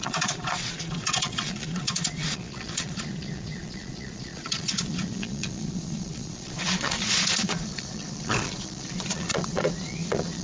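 Socket wrench ratchet clicking in short runs as the transmission fluid strainer bolts are turned and torqued to 7 foot-pounds, over a low steady hum.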